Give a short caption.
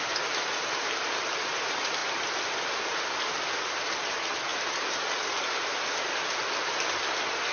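Steady rain: an even hiss with faint scattered ticks of drops.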